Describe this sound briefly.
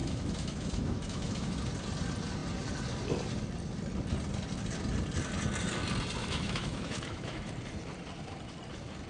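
Riding a bicycle: tyres rolling on pavement and the bike rattling, with wind on the microphone.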